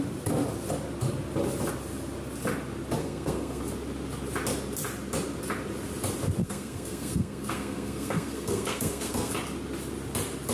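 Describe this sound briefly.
Irregular knocks and clatter of plastic table legs being handled and worked into the sockets of an upside-down plastic table top, over a steady background hum.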